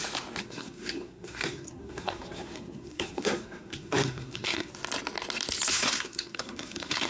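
A foil trading-card pack being handled, crinkled and torn open, with scattered taps and clicks from the card box. The crinkling and tearing grow denser from about five seconds in.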